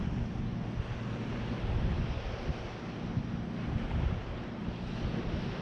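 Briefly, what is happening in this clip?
Wind buffeting the microphone in irregular gusts over the steady wash of ocean surf.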